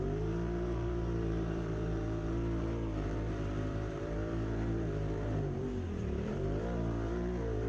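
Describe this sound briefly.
Side-by-side UTV engines running and revving over rough trail, the pitch rising and falling with the throttle.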